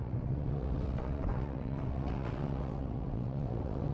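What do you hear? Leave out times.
Supermarket ambience: a steady low hum from refrigerated display cases under a faint even hiss, broken by a few sharp knocks.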